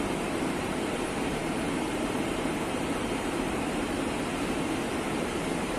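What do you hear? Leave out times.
Gypsum board production line running: multi-deck roller conveyors and their electric drive motors make a steady, dense mechanical rumble and hum.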